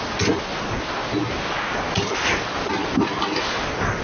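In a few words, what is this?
mouse and keyboard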